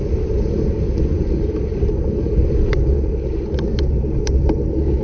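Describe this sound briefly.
Steady low rumble of wind on the microphone and bicycle tyres rolling on asphalt during a ride, with light scattered clicks and ticks from the bike.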